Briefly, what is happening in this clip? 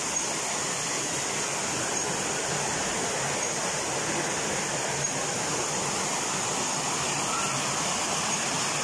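Steady rush of a stream's flowing water.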